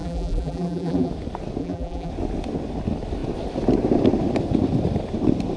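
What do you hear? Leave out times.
Dog sled runners sliding over snow, making a steady scraping rumble that swells and dips with the terrain, mixed with wind buffeting the microphone.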